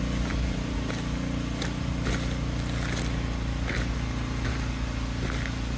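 An engine running steadily with an even low hum, with a few faint footsteps crunching on dry dirt and twigs.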